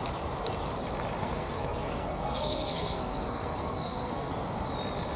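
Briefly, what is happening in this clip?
Outdoor birdsong over a steady low background noise.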